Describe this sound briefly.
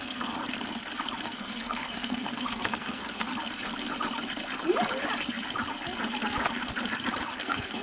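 Spring water pouring steadily from a stone spout and splashing into a metal pan and onto the rocks below.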